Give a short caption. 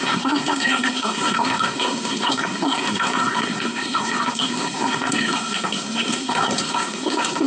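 Liquid trickling and dripping steadily, a continuous spatter of small splashes, with a faint steady hum underneath.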